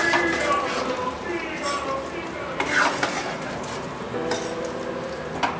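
Steel spoon stirring thick chicken curry in a kadai, scraping and knocking against the pan with a few sharp clinks (near the start, about halfway, and near the end), over the curry sizzling.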